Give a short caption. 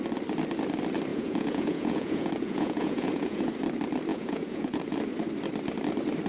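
Aerial fireworks going off in a dense, continuous barrage of bangs and crackling, with no gaps between bursts.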